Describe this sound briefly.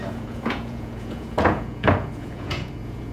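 Kitchen cupboard doors opened and shut and things knocked about inside them: a handful of separate knocks and clatters.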